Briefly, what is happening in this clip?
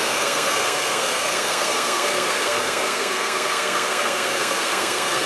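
Handheld hair dryer blowing steadily on the hair, a continuous airy whir.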